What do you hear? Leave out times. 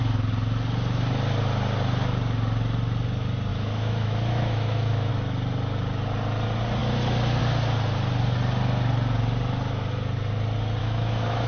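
Side-by-side UTV's engine running at a steady, even pace as it drives along a rough dirt trail, heard from inside the cab.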